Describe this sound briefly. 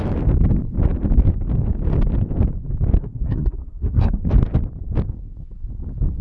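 Strong wind buffeting the camera microphone in loud, irregular gusts.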